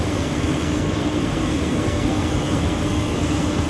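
Steady background hum and hiss with a faint constant tone, and no distinct events.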